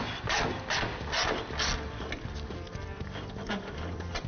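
Ratchet on a 12 mm socket and extension loosening a horn mounting bolt: five short runs of pawl clicking, about two a second, over the first two seconds, then only faint ticks.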